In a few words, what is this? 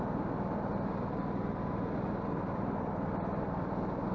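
snowmobile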